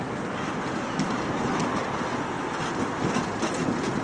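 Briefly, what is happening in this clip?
A tram running along its track, heard from on board: steady wheel-on-rail noise with scattered clicks, the sharpest one late on.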